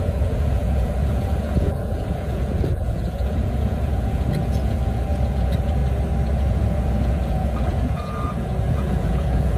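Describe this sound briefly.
Bulldozer's diesel engine running steadily with a deep drone, its level dipping briefly a few times.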